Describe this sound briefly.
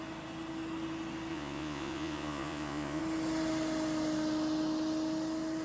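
Billy Goat P2000 stand-on leaf blower running at full output.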